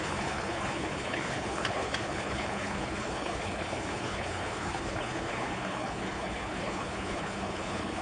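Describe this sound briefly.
Steady low mechanical drone of a large container ship under way, its machinery humming under a wash of water and air noise.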